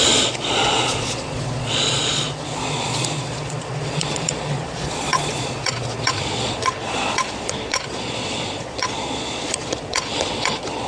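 Sharp metallic clicks and taps, about fifteen at irregular intervals through the second half, from the ground rod driver bit being worked into the chuck of an unplugged electric jackhammer. Before them, a few sniffs and breaths.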